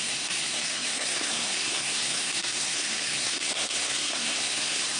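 Steak fajitas (beef strips, onions and peppers) sizzling in a hot cast iron skillet: a steady frying hiss with a few faint crackles.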